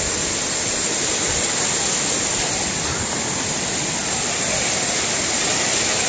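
Stream water rushing over rocks in a steady, unbroken rush.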